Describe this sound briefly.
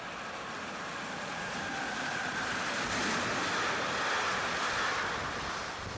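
Intermodal freight train hauled by class 189 electric locomotives passing at speed.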